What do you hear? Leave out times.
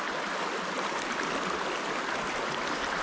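Shallow, rocky river water running steadily over stones.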